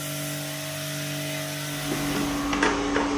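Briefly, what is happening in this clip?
Milking machine vacuum system running steadily, a hiss with a low hum, with a few knocks of the milking equipment being handled.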